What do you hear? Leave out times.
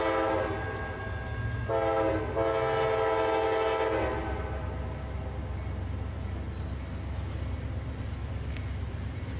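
CSX diesel freight locomotive's air horn sounding a grade-crossing signal as the train approaches.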